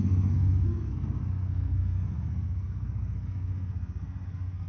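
Steady low motor or engine rumble, a little louder in the first second, cutting off suddenly near the end.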